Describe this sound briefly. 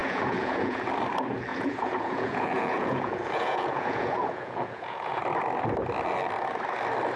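Water rushing and splashing along the hull of an RS Aero sailing dinghy under way, with a few sharp knocks.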